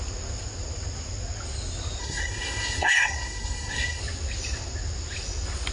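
One short, high animal call about halfway through, rising and then falling in pitch. Behind it are a steady low rumble and a faint high hum.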